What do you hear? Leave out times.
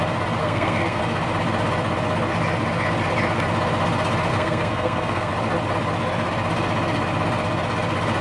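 Heritage diesel locomotive engine idling steadily while the train stands in the station.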